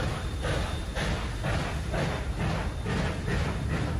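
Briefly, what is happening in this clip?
NSWGR 59 class 2-8-2 steam locomotive 5917 working under steam.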